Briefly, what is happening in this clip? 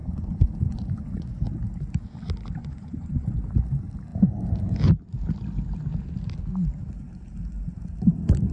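Muffled underwater rumble and sloshing picked up by a phone held under water, with scattered knocks and gurgles.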